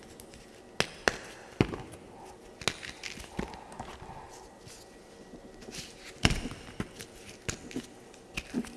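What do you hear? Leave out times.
Blocks of blue-dyed gym chalk crushed and crumbled between fingers.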